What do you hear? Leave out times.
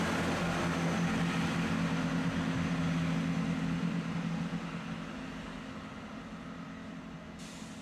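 GWR Class 165 Turbo diesel multiple unit passing at speed, its diesel engines running with a steady low note plus wheel and rail noise.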